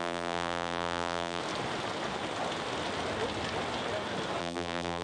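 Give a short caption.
Heavy downpour: a loud, steady hiss of rain pouring down during a cloudburst.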